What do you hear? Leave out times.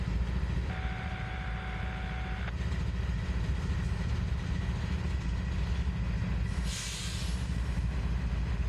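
Two Norfolk Southern diesel locomotives moving slowly as light power, their engines rumbling steadily.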